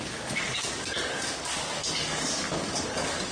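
Footsteps scuffing and crunching on the rock floor of a tunnel, with the rustle of clothing as people walk; irregular small clicks and scrapes over a noisy background.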